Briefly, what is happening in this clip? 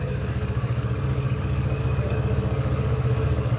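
Kawasaki Ninja 650's 649 cc parallel-twin engine idling steadily through its exhaust, with a fast, even low pulse.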